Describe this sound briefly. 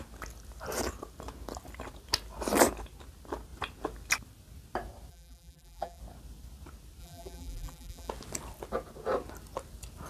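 Close-miked chewing and wet mouth clicks from eating rice cake dumpling soup.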